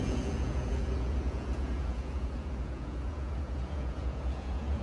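A steady low engine rumble, like an engine idling, with no clear changes.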